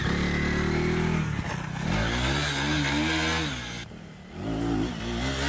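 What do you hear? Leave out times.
Motorcycle engine revving, its pitch rising and falling several times.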